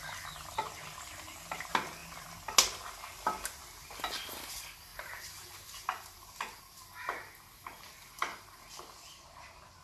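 Metal spoon scraping and knocking against a metal pot as beef karahi is stirred while it fries, with a faint sizzle underneath. The strokes come irregularly, the loudest knock nearly three seconds in, and thin out towards the end.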